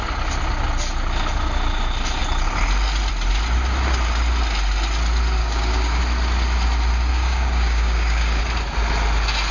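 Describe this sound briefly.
International DT466 diesel engine of a medium-duty box truck running low.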